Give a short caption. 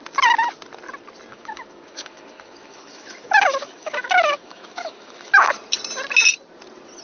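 A small animal crying in short, falling-pitched yelps, about ten of them spaced irregularly.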